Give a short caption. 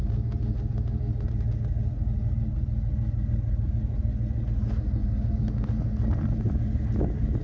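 Performance crate engine of a 1979 Pontiac Firebird Trans Am idling steadily, with a low even hum.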